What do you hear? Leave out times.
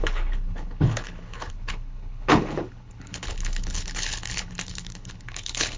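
Trading card packaging being torn open and crinkled by hand, in several rustling stretches broken by light clicks and taps from card handling.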